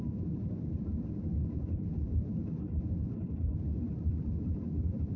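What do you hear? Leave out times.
Jet airliner cabin noise in flight: a steady low rumble of engines and rushing air heard from a window seat inside the passenger cabin.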